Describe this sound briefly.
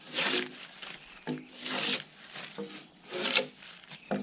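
Gränsfors Bruks drawknife stripping bark from a log.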